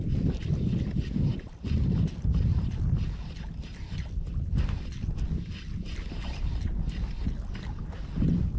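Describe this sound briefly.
Lake water sloshing against a fishing kayak's hull, with scattered knocks and swishes from casting and reeling a fishing rod.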